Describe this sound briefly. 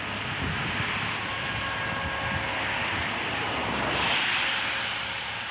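Road traffic on a wet road.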